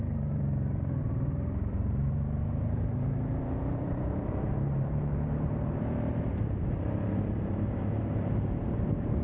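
Motorcycle engine heard from on the bike: the pitch dips briefly near the start, then climbs steadily for several seconds as the bike accelerates away, levelling off near the end. Low wind and road rumble run underneath.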